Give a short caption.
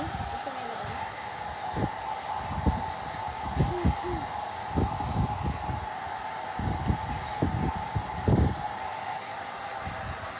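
Handheld hair dryer running steadily on its cool setting, a constant motor whine over the rush of air.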